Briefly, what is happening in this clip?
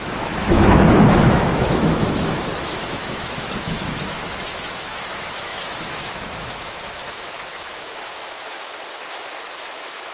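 Steady rain falling.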